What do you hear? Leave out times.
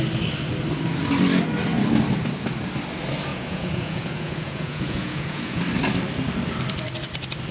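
Hand tools working on a car's brakes.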